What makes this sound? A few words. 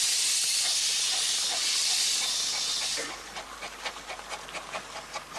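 steam locomotive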